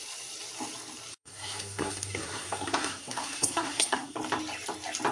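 Wooden spatula stirring thick mango-paneer batter in a non-stick kadhai: quiet, irregular scraping and squelching against the pan. It starts about a second in, after a near-silent start.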